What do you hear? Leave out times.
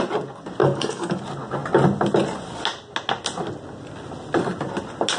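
Thin PET plastic jug crackling and clicking in irregular bursts as the cut-off neck of another jug is forced into a hole in its side, braced with a wooden stick.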